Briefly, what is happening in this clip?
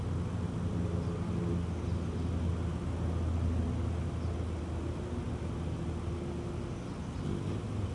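Outdoor air-conditioner condensing unit running, compressor and condenser fan giving a steady low hum, while it is charged with refrigerant.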